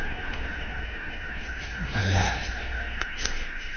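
Car alarm sounding continuously outside, a fast repeating warble. A brief voice is heard about halfway through, and a couple of sharp clicks come near the end.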